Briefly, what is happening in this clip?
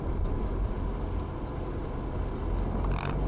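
Road and engine noise inside a moving car, picked up by a dashcam while driving on a highway: a steady low rumble.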